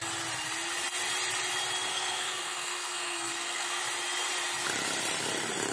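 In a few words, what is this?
hand mixer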